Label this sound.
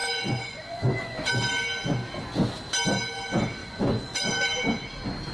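steam locomotive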